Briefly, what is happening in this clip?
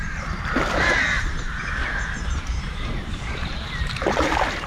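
Crows cawing now and then, with smaller birds chirping faintly throughout.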